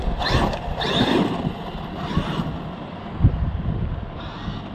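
Brushless electric motor of a large Traxxas RC truck whining up and down in quick throttle blips, then running more quietly. There is a single sharp knock about three and a half seconds in.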